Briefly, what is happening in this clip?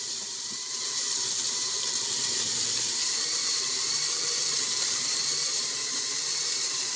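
Handheld electric wet core drill running steadily under load, its water-fed core bit grinding into a concrete slab.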